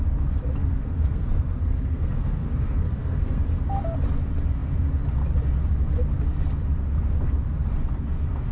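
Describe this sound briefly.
Steady low rumble of a car driving slowly.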